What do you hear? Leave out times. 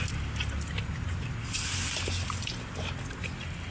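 Garden hose shower nozzle spraying water onto a car wheel in three short bursts, with small splashes and clicks as a dog snaps and licks at the spray. A steady low rumble runs underneath.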